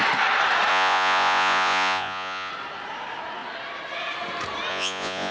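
Arena crowd cheering and shouting after a badminton rally, cut off suddenly about two seconds in, leaving a quieter murmur of voices in the hall.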